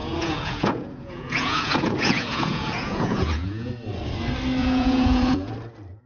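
R/C monster truck's electric motors whining, the pitch rising and falling as the throttle is blipped, with a sharp thud of a landing just under half a second in. The sound cuts off suddenly near the end.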